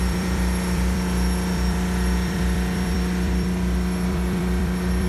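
Fishing boat's engine running steadily under way, a constant low drone with a pulsing throb beneath it, over the rush of the churning wake.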